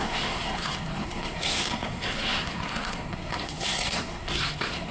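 Kaima rice poured into a steel pot of boiling water, the grains pattering into the water over a steady hiss, with louder spells about two and four seconds in.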